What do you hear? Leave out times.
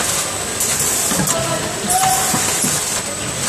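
Multi-track machine with a traversing inkjet printer running: a steady mechanical noise with a thin, high, steady whine, broken by irregular sharp clacks and knocks.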